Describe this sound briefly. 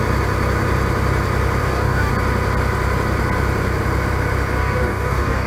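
Semi truck's diesel engine and tyres droning steadily at highway cruising speed, heard inside the cab.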